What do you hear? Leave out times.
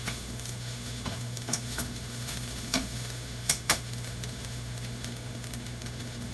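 Glass noodles and vegetables sizzling in a stainless steel skillet as they are stir-fried, with scattered clicks and scrapes of the spatula and chopsticks against the pan.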